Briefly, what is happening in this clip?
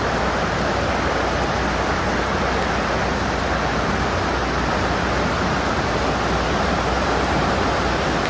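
River rapids.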